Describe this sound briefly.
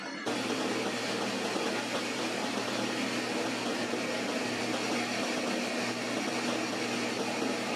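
Sliding-table panel saw running steadily, its motor and spinning blade making a constant hum and whirr while it is not in a cut.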